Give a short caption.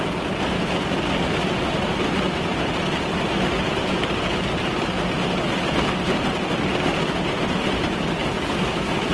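Steady rain falling on the roof and windshield of a car, heard from inside the cabin as an even hiss.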